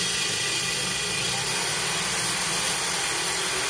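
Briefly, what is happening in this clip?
Corded electric drill running steadily, its hollow bit grinding a hole into the wall of a thick glass jar. The bit is packed with wet paper and dipped in water to keep the glass from heating up and cracking.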